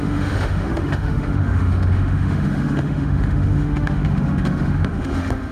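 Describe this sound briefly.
Motorized outrigger boat under way: its engine drones steadily, with wind buffeting the microphone and water rushing and splashing along the hull.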